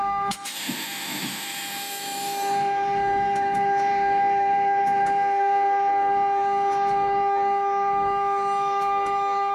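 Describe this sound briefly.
Membrane forming press running with a loud, steady high-pitched whine, one tone with overtones.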